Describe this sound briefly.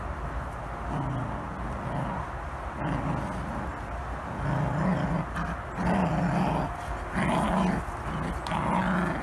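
Two puppies growling in play while tugging a rubber shoe between them.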